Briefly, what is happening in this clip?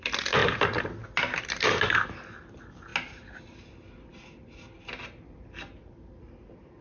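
Plastic Connect Four discs clacking.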